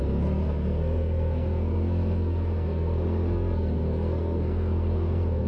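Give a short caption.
Polaris RZR Pro XP side-by-side's engine running while driving.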